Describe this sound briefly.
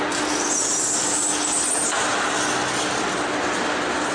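Large heavy-duty lathe running as it turns a massive steel shaft: a steady machine hum with a constant low drone, broken by a few sharp knocks.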